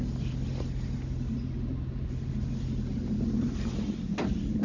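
Scania R tractor unit's diesel engine idling steadily, heard from inside the cab, with a couple of light clicks near the end.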